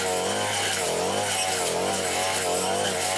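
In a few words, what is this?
brush cutter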